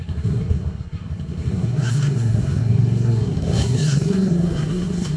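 A motor vehicle engine running with a low, fast pulse, getting louder about one and a half seconds in and easing off near the end. Over it come short hisses of an aerosol can of carb cleaner spraying through a straw into a throttle body.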